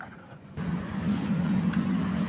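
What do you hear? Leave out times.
Metal spoon stirring and tapping in a pot of chocolate jelly mixture, a few light clicks.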